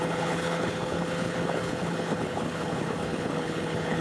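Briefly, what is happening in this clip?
Sport bike engine heard from the saddle while riding.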